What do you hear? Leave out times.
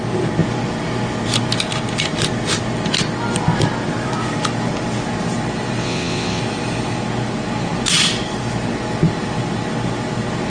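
SIG P250 pistol's double-action-only hammer mechanism clicking.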